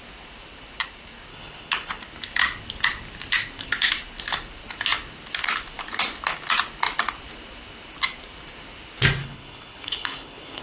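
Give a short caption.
Handling clicks and taps of a KJW MK1 airsoft pistol being fitted into its 3D-printed stock, irregular and many.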